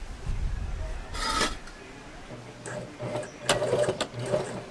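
Juki electric sewing machine stitching through folded denim. There is a low rumble at first and a brief rustle a little under one and a half seconds in. After that the machine runs in short starts and stops.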